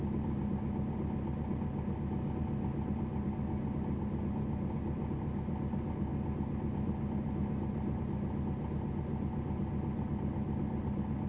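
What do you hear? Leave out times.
Cummins ISL9 diesel engine of a 2011 NABI 416.15 transit bus, heard from inside the bus, running at a steady pitch.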